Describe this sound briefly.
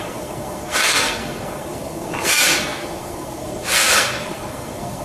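A man breathing out sharply with each rep of bent-over dumbbell lateral raises.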